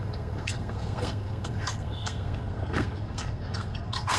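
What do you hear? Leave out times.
Close-miked eating by hand: wet chewing and lip-smacking, and fingers squishing rice in runny kadhi curry. Small irregular clicks throughout.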